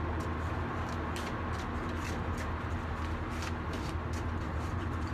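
A small oracle card deck being shuffled by hand, the cards giving soft, irregular clicks, about one or two a second, over a steady low hum.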